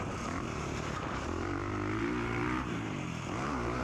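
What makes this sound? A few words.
dirt bike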